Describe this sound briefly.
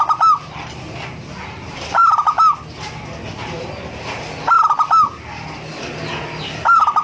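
Zebra dove (perkutut) singing.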